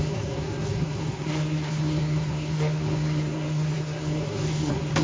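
Steel spatula clicking and scraping against a flat griddle (tawa) as browned roats are flipped over, a few light clicks spread through with a short scrape near the end, over a steady low hum.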